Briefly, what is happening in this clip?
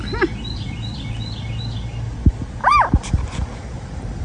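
Pomeranian puppies whimpering: three short squeaky cries.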